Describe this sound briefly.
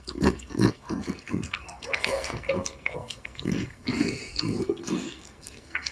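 French bulldog licking and chewing ice cream from a glass dish: a steady run of quick, irregular wet smacks and chewing sounds.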